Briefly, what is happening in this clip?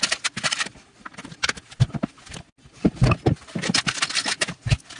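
Metal and wooden hand tools clattering and knocking as they are picked up and set down on a workbench, in irregular knocks and clicks.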